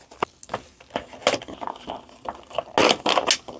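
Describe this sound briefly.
A small cardboard product box being opened by hand.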